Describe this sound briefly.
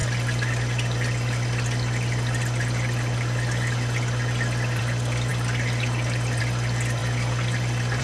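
Saltwater aquarium sump and refugium water flow: steady trickling and pouring of water over a steady low hum, with a few faint scattered ticks.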